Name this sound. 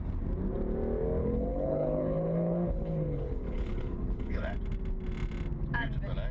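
car engine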